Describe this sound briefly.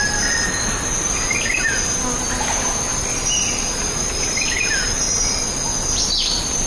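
Steady high-pitched insect trilling.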